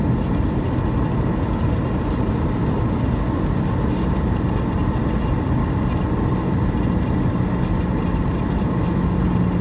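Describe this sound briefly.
Airbus A319 cabin noise during descent: steady rushing airflow and engine rumble heard from a window seat.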